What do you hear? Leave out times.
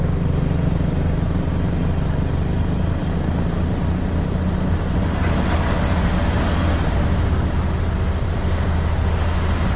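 A car driving.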